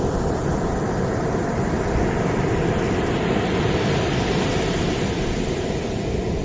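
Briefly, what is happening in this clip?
Sea surf breaking on a sandy beach.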